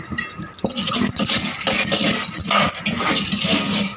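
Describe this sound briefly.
Soaked rice being tipped from a steel plate into an aluminium pot of boiling water, with irregular scraping and clinking of metal against the pot rim.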